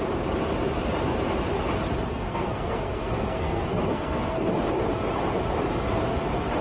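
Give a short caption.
Yokohama Blue Line 3000A-series subway train running at speed, heard from inside the car: a steady rumble of wheels on rail with a faint steady tone.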